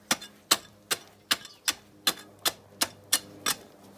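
Hammer driving nails into the wooden frame of a cow shed: about eleven sharp, evenly spaced blows, two or three a second.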